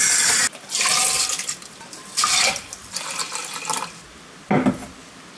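Soaked brown rice and water poured from a stainless steel bowl into a rice cooker's inner pot in several short pours and splashes, filling the pot to the water line. A single knock about four and a half seconds in.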